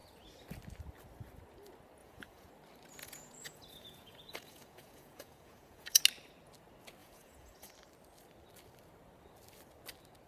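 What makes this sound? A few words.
footsteps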